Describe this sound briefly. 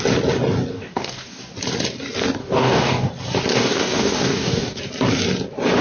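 Handfuls of dry, crumbled soap pieces being scooped, squeezed and dropped back onto a pile.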